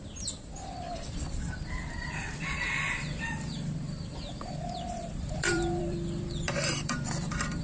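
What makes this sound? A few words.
ladle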